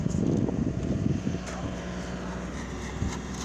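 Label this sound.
wind noise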